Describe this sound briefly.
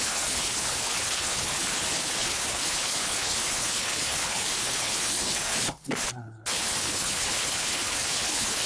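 Loud, steady static hiss, like white noise, filling the whole audio track.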